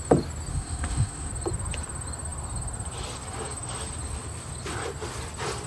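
Paintbrush strokes swishing over wooden stair boards, several short strokes in the second half, over a steady high, rapidly pulsing insect chirp. A single knock sounds about half a second in.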